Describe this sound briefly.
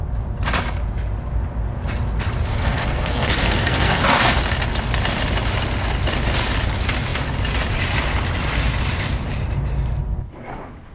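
Night ambience of crickets chirping steadily over a low hum, broken by several loud, noisy bursts.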